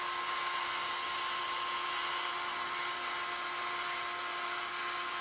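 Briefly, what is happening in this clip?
NESCO high-pressure washer spraying a water jet onto concrete.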